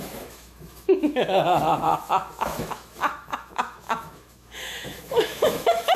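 A woman laughing in wavering bursts, once about half a second in and again near the end.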